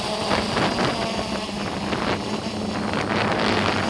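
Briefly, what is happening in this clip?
Multirotor drone's motors and propellers humming at a steady pitch, heard from the camera on the drone itself.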